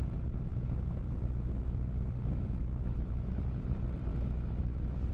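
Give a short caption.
Yamaha N-Max 125's single-cylinder four-stroke engine running steadily at cruising speed, with wind rush on the microphone.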